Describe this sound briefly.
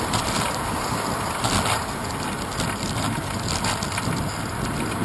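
Wind buffeting the microphone of a handlebar-mounted GoPro Hero 2 on a moving bicycle: a steady rumbling noise, strongest in the low end, mixed with the rolling noise of the bike.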